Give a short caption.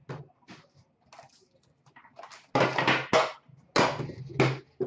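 Hands handling a hockey card box and its foil packs on a glass counter: an irregular run of knocks, clatters and wrapper crinkling as the box is opened and packs are taken out.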